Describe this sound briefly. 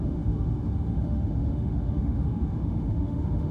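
Boeing 737-700's CFM56 jet engines heard from inside the cabin at taxi power: a steady low rumble with several steady whining tones above it.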